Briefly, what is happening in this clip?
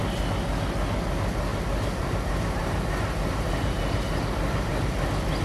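WDM-3A diesel locomotive with a 16-cylinder ALCO 251-C engine, running as it approaches slowly at the head of a passenger train.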